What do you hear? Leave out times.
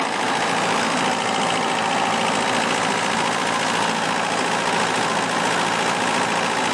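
2004 Bandit stump grinder's engine running steadily at a constant speed.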